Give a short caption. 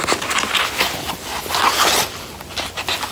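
Paper rustles and light clicks from a picture book being handled and its pages turned, in two short flurries.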